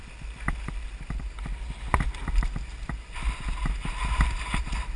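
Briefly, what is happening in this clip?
Wind rumble on the microphone while riding a mountain bike, with frequent clicks and knocks as the bike rattles over the rocky singletrack.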